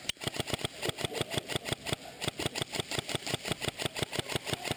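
Airsoft rifle firing a long full-auto burst: a steady, even stream of shots at about eight or nine a second, starting a moment in and lasting nearly five seconds.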